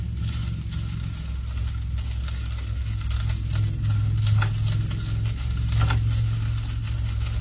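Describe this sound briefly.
Leftover curry heating in a pan with a little olive oil, sizzling softly while a utensil stirs it, with scattered clicks and scrapes against the pan. A steady low hum runs underneath.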